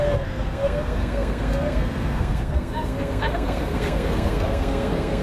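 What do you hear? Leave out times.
Violin and double bass bowed in a free, noisy improvisation.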